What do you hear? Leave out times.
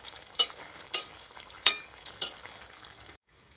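Paneer and mixed-vegetable curry sizzling and bubbling in a kadai just after ghee goes in.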